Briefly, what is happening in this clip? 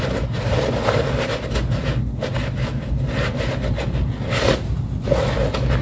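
Paper towel wiping oil out of the open aluminium crankcase of a Predator 212 engine: faint, irregular rubbing and scraping.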